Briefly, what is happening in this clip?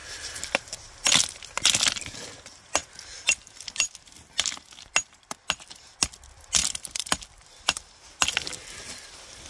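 Geologist's rock hammer striking sulfide-rich rock.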